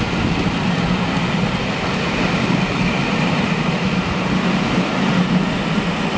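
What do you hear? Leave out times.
Passenger coaches of a charter train passing at speed close by, with a steady rolling noise from the wheels on the rails.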